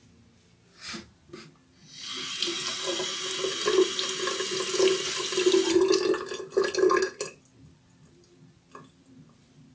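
Bathroom tap running into the sink for about five seconds while a safety razor is rinsed under it, with uneven splashing near the end before the water is shut off. Two short knocks come about half a second in.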